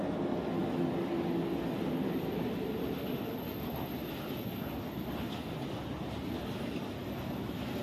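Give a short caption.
Freight train passing close by.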